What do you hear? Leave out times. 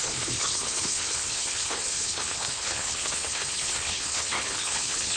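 Smashed 75/25 ground-beef patties and buns sizzling steadily on a flat-top griddle heated to about 450 degrees. A few light clicks and scrapes of a metal spatula on the griddle come through the sizzle.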